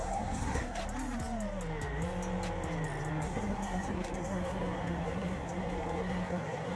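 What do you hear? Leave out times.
Armattan Chameleon Ti 5-inch FPV quadcopter's motors whining.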